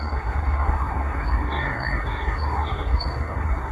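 Receiver hiss and static from an FX4CR HF transceiver's speaker. It is a steady rush cut off sharply above the voice range, with short high bird chirps over it.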